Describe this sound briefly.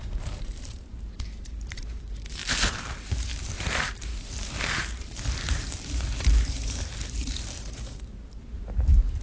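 Hands crushing and crumbling dry, crispy recycled soap pieces and shavings: a steady crackling and crunching.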